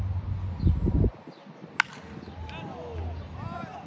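A baseball bat cracks against a pitched ball once, about two seconds in, a single sharp impact. Voices call out after it, over a low rumbling that is loudest in the first second.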